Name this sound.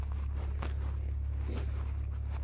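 fire engine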